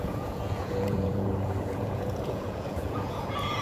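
Ring-billed gulls calling briefly near the end, over a low steady hum and rumble.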